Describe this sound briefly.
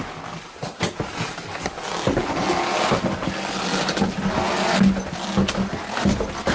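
Footsteps, creaks and scuffs of someone making their way down a debris-strewn staircase, with scattered knocks and clicks.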